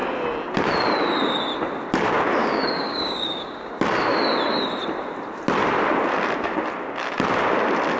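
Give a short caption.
Fireworks display.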